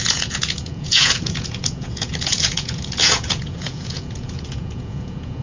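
Trading card pack wrapper being torn open and crinkled by hand: a few short rips and rustles over about four seconds, the loudest a little under one and a half seconds in.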